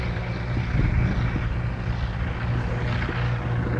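BRM Aero Bristell B23-915's Rotax 915 iS engine and propeller running steadily at low taxi power, a low even drone.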